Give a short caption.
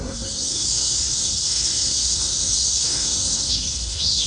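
A steady, loud chorus of cicadas buzzing high-pitched.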